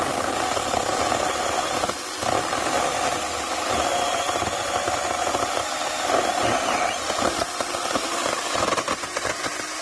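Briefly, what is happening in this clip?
AUSHEN 4-inch mini cordless electric chainsaw running and cutting into a dry log, a steady motor and chain noise.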